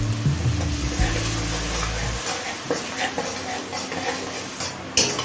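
A spice paste of turmeric, cumin and chilli powder, just wetted with water, sizzling in hot mustard oil in an aluminium kadai while a spatula stirs and scrapes it around the pan. There is a sharp knock about five seconds in.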